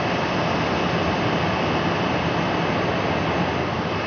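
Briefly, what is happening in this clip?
Boeing 737-800's CFM56-7B turbofan engines running at taxi power.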